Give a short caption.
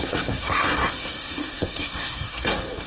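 Vegetables sizzling as they fry in a metal pot, and a metal spoon stirring and scraping against the pot.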